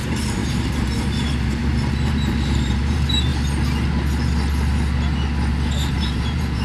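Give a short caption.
Heavy diesel engine of earthmoving machinery running steadily under work, with a deep hum and faint scattered clicks.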